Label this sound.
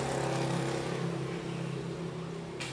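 road traffic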